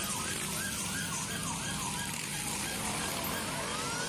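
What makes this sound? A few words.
siren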